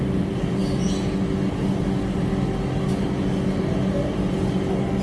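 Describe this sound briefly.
A steady low machine hum, with a couple of faint short crisp sounds.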